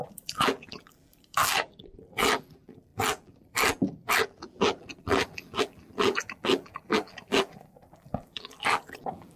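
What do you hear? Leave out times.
Close-miked eating.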